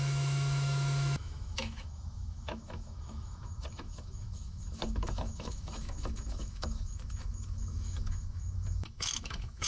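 Steady electrical hum for about two seconds, then a low rumble with scattered light clicks of a socket wrench and extension working a replacement pressure sensor into a diesel engine. Several louder metallic clacks near the end.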